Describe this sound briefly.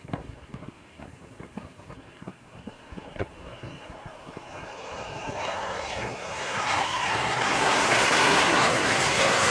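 F-35C fighter jet's F135 turbofan engine with a high whine, growing louder as the jet approaches the carrier deck.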